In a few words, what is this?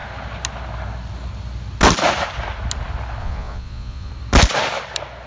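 rifle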